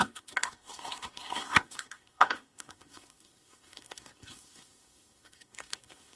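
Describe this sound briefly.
Thick slime being squeezed out of a plastic container and stretched by hand, making sticky crackling and tearing sounds.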